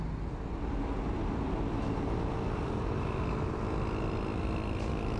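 BMW G310GS motorcycle underway in road traffic: steady, loud engine and road noise with a heavy low rumble, with other vehicles around it.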